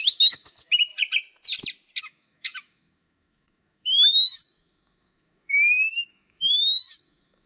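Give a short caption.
Oriental magpie-robin (kacer) calls, used as a bird-trapping lure.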